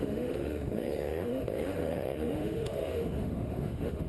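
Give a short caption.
Motocross dirt bike engine revving hard and dropping back again and again as it is ridden around a dirt track, heard from a helmet-mounted camera.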